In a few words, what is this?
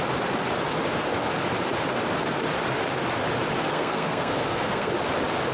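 stream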